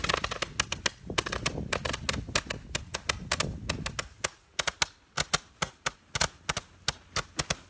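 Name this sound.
Roman candle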